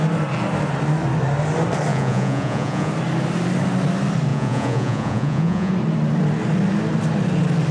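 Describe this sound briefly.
A pack of banger racing cars' engines running and revving around the track, several engine notes rising and falling together as the cars lap. A few sharp knocks stand out now and then.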